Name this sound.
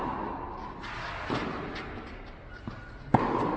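tennis racket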